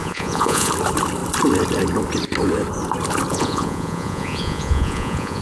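A hooked largemouth bass splashing at the surface beside a john boat as it is reached for by hand and landed, with a few brief sharp splashes and knocks, the loudest about half a second in.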